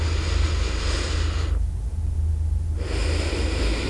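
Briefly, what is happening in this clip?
A person breathing slowly and audibly.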